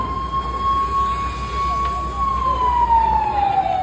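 Emergency vehicle siren in a slow wail: one clear tone that holds steady, then slides down in pitch over the last second or so.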